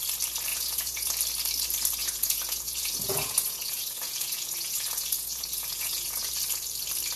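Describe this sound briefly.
Cornstarch-dusted beef chunks sizzling steadily in olive oil in a cast-iron skillet. A few scattered knocks and clatters break through the hiss.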